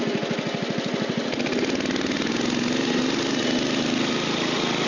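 Bolens garden tractor's engine running as the tractor is driven. A slow, even firing beat changes to a faster, smoother run about one and a half seconds in.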